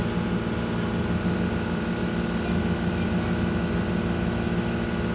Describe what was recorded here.
Public boat around de city of Geneva. In the winter and the roof its close. We can hear the motor only and some noises makes by the driver (chair, and automatic door). A little girl speak in french and talk about the boat. The trip is short across "La Rade", Zoom H1n